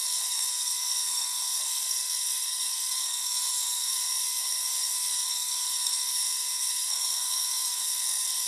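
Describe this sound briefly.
Bench drill press running steadily with a high whine, spinning a sanding pad against a stone held up to it for polishing.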